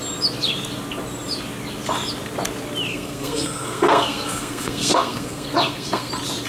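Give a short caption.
Songbirds calling in a tree: many short high chirps and quick whistles.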